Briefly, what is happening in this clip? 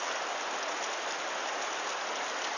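Water falling and splashing down a gorge wall into the creek: a steady, even hiss with no pauses.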